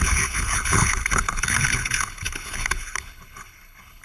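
KTM Freeride 350's single-cylinder four-stroke dirt-bike engine running as the bike crashes, with a string of knocks and thuds as it goes down. The noise dies away about three seconds in.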